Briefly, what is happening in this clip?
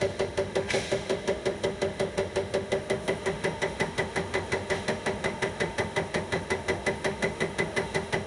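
Injector test bench running with a steady mechanical hum.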